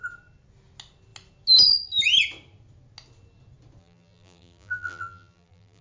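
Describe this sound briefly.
White-rumped shama (murai batu) singing.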